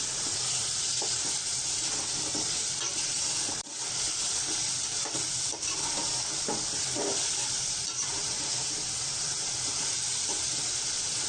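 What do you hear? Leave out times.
Broiler chicken frying in spiced oil and masala in an aluminium pot, sizzling steadily while a spatula stirs it, scraping the pot now and then.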